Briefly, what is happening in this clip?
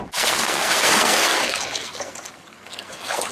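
Seawater rushing and splashing as a tagged swordfish is held by its bill beside the boat and water is forced through its gills to revive it, swelling and easing in waves.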